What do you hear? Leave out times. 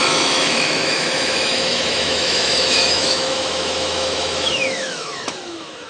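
Table saw running, its blade cutting into a wooden board set 20 mm high for a notch cut.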